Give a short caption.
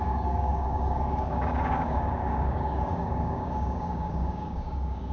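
Steady low hum of an aquarium pump running, with a few steady higher tones above it.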